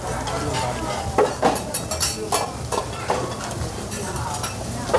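Food sizzling on a teppanyaki hotplate, with metal spatulas scraping and clicking sharply against the steel several times in the middle.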